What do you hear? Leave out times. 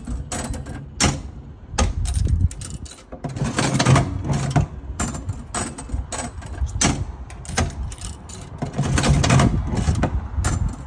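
A 1930s Watling Rol-a-Top 25-cent mechanical slot machine being played spin after spin: the mechanism clatters and clicks as the handle is pulled, the reels spin and clunk to a stop.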